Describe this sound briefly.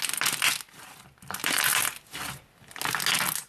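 Thick slime being poked, pressed and squeezed by hand, giving sharp clicking pops and crackles as trapped air bursts.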